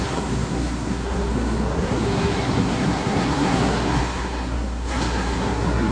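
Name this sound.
ocean waves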